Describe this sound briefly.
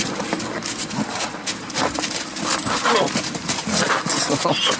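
Goats' hooves scuffing and clicking on snow-covered, frozen ground as the goats forage, a dense, uneven run of crunches and clicks.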